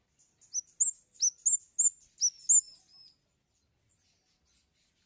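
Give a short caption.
Scarlet-headed flowerpecker calling.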